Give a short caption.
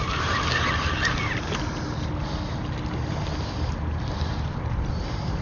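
Wind buffeting the microphone as a steady low rumble, over river water moving against a rocky bank.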